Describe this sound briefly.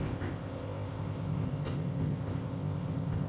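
KiHa 183 series diesel railcar's engines running under power.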